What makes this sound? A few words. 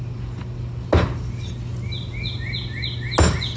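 throwing knife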